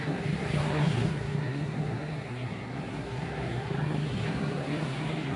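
Hino truck's diesel engine running steadily as the truck rolls slowly forward, a continuous low rumble.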